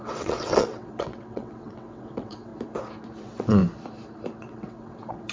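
Someone eating with a spoon from a stainless steel pot: chewing, small clicks of the spoon against the pot, a short breathy slurp about half a second in and a brief hummed "mm" about three and a half seconds in, over a faint steady hum.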